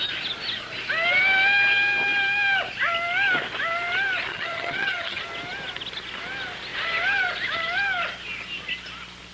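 An animal calling: one long held cry, then a run of short rising-and-falling calls, about two a second.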